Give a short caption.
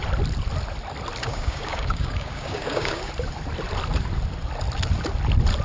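Wind buffeting the microphone in a low rumble, with choppy lake water lapping and splashing against a kayak's hull.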